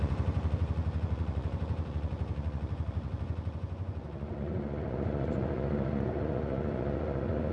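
Narrowboat's diesel engine running at cruising speed with a rapid, steady thump; about halfway through it turns into a smoother, steadier hum.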